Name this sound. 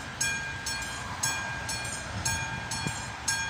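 level crossing bell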